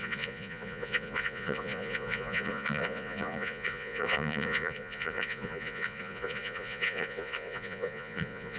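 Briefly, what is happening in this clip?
Underwater sound.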